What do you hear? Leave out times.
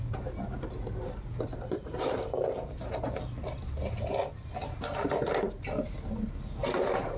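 Labrador puppies playing on a concrete floor: scattered knocks, scuffs and scrapes from paws and a plastic ball being pushed about, over a steady low rumble.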